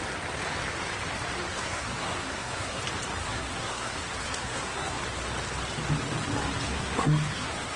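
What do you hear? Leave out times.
Steady rain falling on open lake water and the surrounding leaves, an even hiss of drops.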